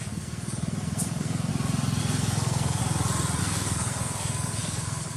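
A motorbike engine passing on the road, swelling to its loudest about halfway through and then fading.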